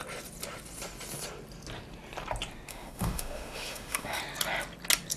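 A person chewing food close to the microphone, with scattered small mouth clicks and smacks.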